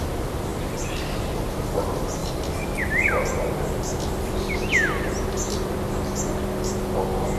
вулиця Лівобережна, Костянтинівка, Донецька область, Украина - Промзона Автостекло
Заброшенная территория бывшего завода Автостекло: зеленая зона с руинами зданий и мусором, поросшая кустарниками и деревьями. Есть возможность переправится на другой берег реки Кривой Торец
Запись: Zoom H2n
Donetsk Oblast, Ukraine